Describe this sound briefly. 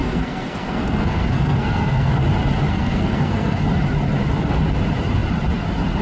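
Steady noise of road traffic and floodwater.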